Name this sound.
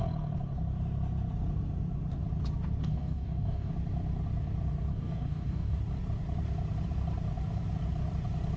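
UTV engine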